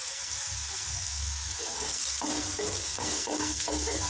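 Sliced onions sizzling in hot mustard oil in a nonstick kadai. From about two seconds in, a wooden spatula stirs them in quick repeated strokes against the pan.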